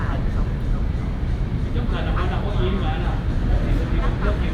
in the Park, A group of old people chatting